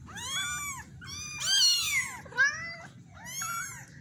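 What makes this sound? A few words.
kitten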